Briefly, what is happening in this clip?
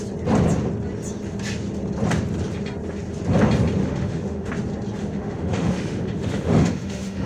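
Inside a MAZ-105 articulated city bus under way: the engine running steadily with a low hum, and the body giving irregular thumps and rattles over the road.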